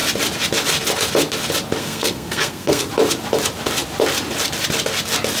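Badger-hair shaving brush working thick lather over two days' stubble: short, irregular brushing strokes, roughly two a second.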